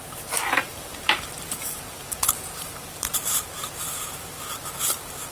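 Handling noise from fingers adjusting a wired earphone and touching the phone: a few sharp clicks, the loudest a little past two and a half seconds in, with soft rubbing between.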